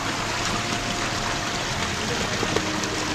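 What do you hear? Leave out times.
Mountain stream running over rocks and logs: a steady wash of flowing water.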